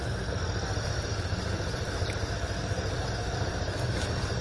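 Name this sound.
insects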